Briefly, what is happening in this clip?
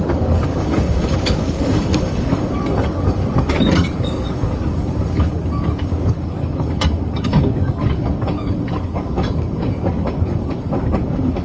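Ride behind the Kerr Stuart Wren 0-4-0 saddle-tank steam locomotive on a narrow-gauge track: a steady rumble of the train running, with frequent clicks of the wheels over the rail joints.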